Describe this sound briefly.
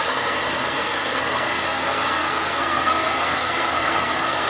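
Handheld hot-air dryer blowing steadily to dry fresh paint on a wooden cutout: an even rushing hiss with a faint motor whine underneath.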